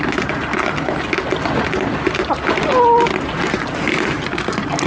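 Goats jostling and feeding at close range, giving many irregular clicks and taps, with one short animal call about three seconds in.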